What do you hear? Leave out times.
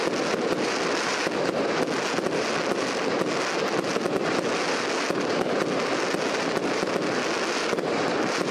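Fireworks display going off without pause: a dense, steady crackling of many small bursts from crackling glitter stars, loud and unbroken.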